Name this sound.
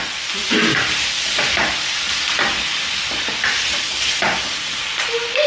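frying pan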